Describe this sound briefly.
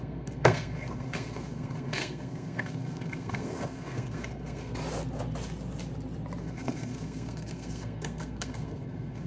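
Unboxing a car speaker.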